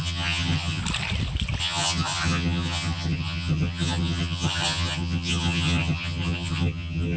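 Wind buffeting the microphone in a steady low rumble, with small waves lapping and splashing against the rocks of the shore.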